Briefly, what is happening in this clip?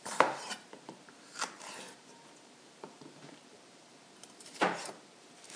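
Chef's knife slicing small sweet peppers on a plastic cutting board: sharp knocks of the blade against the board at irregular intervals, with quiet gaps between.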